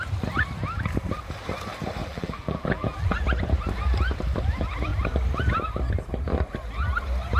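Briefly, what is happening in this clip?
Fireworks display going off.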